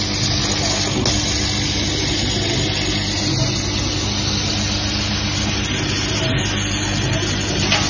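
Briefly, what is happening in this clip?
CO2 laser cutting machine running while it cuts acrylic: a steady hiss over a low hum, with a couple of sharp clicks.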